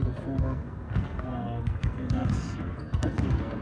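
Basketballs bouncing on a court: an irregular run of sharp thuds, several a second, under voices talking.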